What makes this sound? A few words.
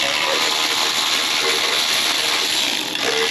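cordless ratchet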